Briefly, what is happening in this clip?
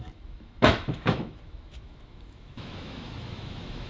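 Cordless drill and power-tool work on a camper trailer roof panel, cutting the opening for a roof vent fan.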